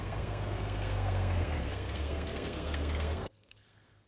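Engines of old jeeps running with a steady low rumble, cutting off suddenly about three and a half seconds in.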